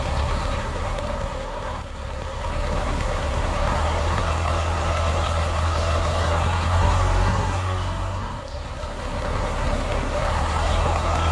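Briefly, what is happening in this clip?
Tractor engine running steadily with an even low chug.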